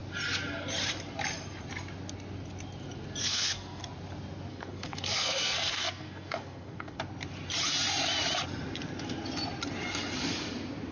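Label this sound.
power tool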